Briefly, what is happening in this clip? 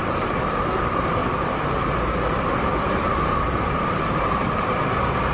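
Steady, loud road traffic din with a constant whine running through it.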